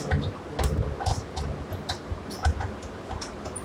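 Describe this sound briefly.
Irregular sharp clicks and light knocks of a hand working the switches and glass door of a small switch compartment on a substation control and relay panel.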